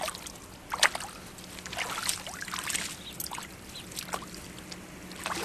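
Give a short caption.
Shallow muddy water splashing and sloshing as a mesh hand net is dipped and dragged through mud.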